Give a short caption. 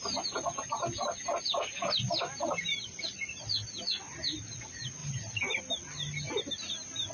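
Chickens clucking and small birds chirping in short calls.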